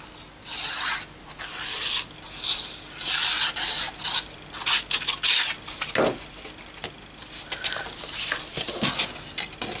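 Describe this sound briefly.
Sheets of cardstock being handled, slid and rubbed against each other and the craft mat, in short scraping rustles.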